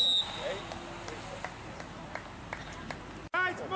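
Referee's whistle blowing a steady high tone that stops about half a second in. Faint outdoor ambience follows. Near the end the sound drops out for an instant, and voices start shouting.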